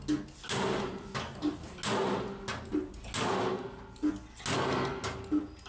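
Dent-puller machine working a bare steel car door panel: five sharp hits about every second and a half, with softer knocks between them.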